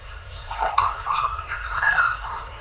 Australian Magpie Calling, Littlehampton, South Australia - Australian Magpie Calling
Male Australian Magpie (gymnorhina tibicen)
Recorded on 6th Sep 2008
Recorded using Schoeps CCM4Lg & CCM8Lg in M/S configuration into a Sound Devices 702 CF recorder. Rycote/Schoeps blimp.